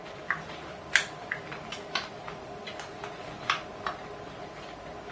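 Sheet of paper being folded and creased by hand: faint, irregular crinkles and clicks, a few sharper ones, with a small cluster near the end.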